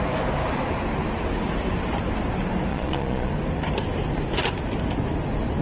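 Steady outdoor background noise, an even hiss and rumble with no clear tone, broken by a few faint clicks and one sharper click about four and a half seconds in.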